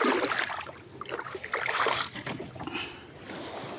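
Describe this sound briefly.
Footsteps wading through mangrove mud and shallow water.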